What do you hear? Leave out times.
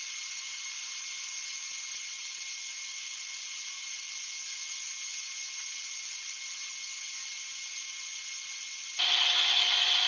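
Steady high hiss with thin whining tones from a power inverter running a humidifier and a small refrigerator.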